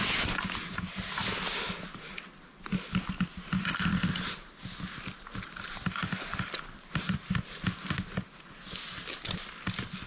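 Footsteps crunching in snow, with irregular clicks and scrapes.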